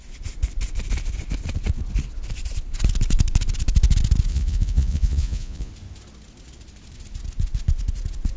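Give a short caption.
Hands rubbing together and fingers fluttering right at a microphone: a dense, close rustling with a low rumble from air moving over the capsule.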